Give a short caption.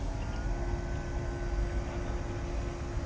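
Motors of a radio-controlled model fast ferry whining, their pitch stepping and gliding up and down as the boat is throttled gently at low speed.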